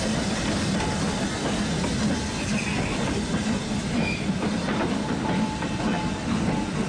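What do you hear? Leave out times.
A train of old wooden goods vans rolling slowly past, its wheels running steadily over the rails. Brief high squeals come from the wheels now and then.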